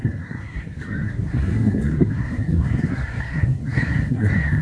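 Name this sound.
bird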